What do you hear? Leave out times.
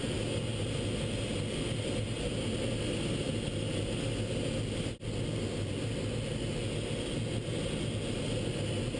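Steady rush of airflow around a Schempp-Hirth Mini Nimbus sailplane's cockpit in a descending landing approach, with its dive brakes fully extended.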